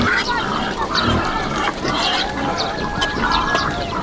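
Farmyard fowl calling, a scattering of short honks and calls with no one voice standing out.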